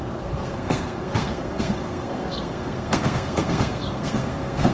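Class 395 Javelin electric multiple unit approaching over the level crossing: a steady low rumble with a scattering of sharp clicks, more of them in the second half.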